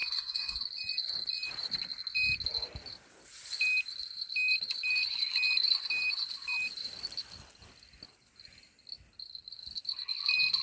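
Night insects calling: a steady high trill with runs of short, evenly repeated chirps at a slightly lower pitch, and a few low handling thumps from the fishing rod near the start.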